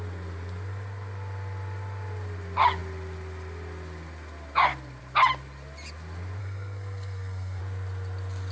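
Corgi puppy giving three short barks, the last two close together, over a steady low rumble.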